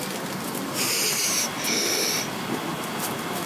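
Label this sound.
dog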